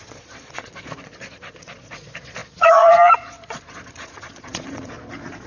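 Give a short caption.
Beagles baying as they work a scent line.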